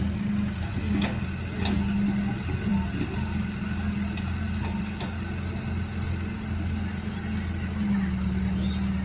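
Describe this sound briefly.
Diesel engine of an excavator loading earth into a tractor trailer, running steadily.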